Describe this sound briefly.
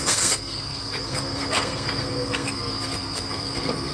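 MIG welder tacking steel: about four short crackling bursts.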